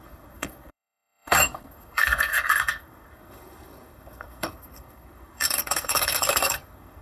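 Metal clinks and rattles of stainless espresso tools being handled: one sharp clink about one and a half seconds in, then two spells of rapid rattling as the portafilter and its metal dosing funnel are picked up and coffee grounds go in.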